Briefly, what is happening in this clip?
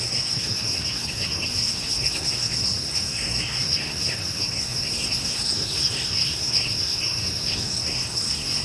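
Steady, high-pitched insect drone with a fainter pulsing insect call above it. Many short bird chirps run throughout.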